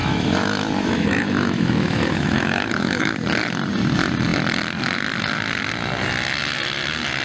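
Several motocross bikes racing, their engines revving up and down.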